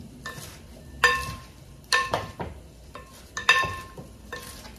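Serving utensils stirring a salad in a bowl, with a few ringing clinks as they strike the bowl's side.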